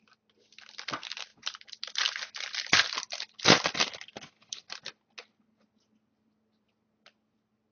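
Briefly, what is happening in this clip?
Trading card pack packaging being torn open and crinkled by hand, a run of crackling, crunching and tearing sounds, with cards being shuffled.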